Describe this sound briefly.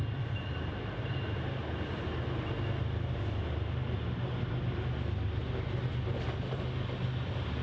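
MBTA commuter train's diesel locomotive running with a steady low rumble.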